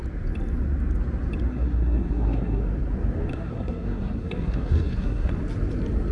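City street ambience: a steady low rumble with no clear single event, with a few faint light ticks scattered through it.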